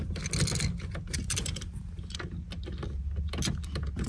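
Clicks and rattles of a key being worked in a Toyota's ignition, with no engine cranking or starting: the car is dead, which the owner takes for a flat battery.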